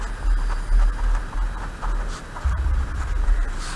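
Pen writing on paper, a few short scratchy strokes, over a steady low hum.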